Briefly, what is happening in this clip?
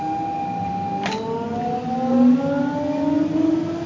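Copenhagen S-train's electric traction motors whining as the train accelerates away from a station, several tones rising steadily in pitch together.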